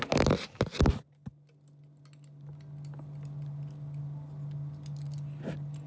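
Handling noise: the recording phone rubbing and knocking against hands or objects for about a second, then a steady low hum that fades in and holds, with a few faint clicks.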